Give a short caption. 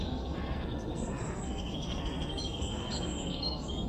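Nature ambience of many birds chirping and calling, with a steady high buzzing tone that comes and goes. A constant low rushing noise runs underneath.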